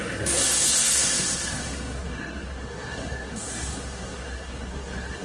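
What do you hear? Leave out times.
Long Island Rail Road bilevel passenger train rolling past the platform with a steady low rumble.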